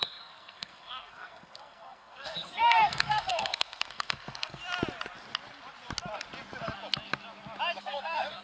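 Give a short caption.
Footballers shouting short calls to each other across an outdoor pitch, with scattered thuds of the ball being kicked on artificial turf.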